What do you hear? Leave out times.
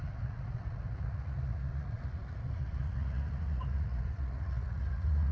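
Classic cars' engines rumbling low and steady as they roll slowly past: a red early-1960s sedan.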